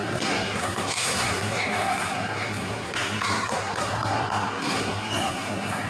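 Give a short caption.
Table tennis ball being played in rallies: a quick run of sharp clicks as it strikes the bats and bounces on the table, over a steady low hum.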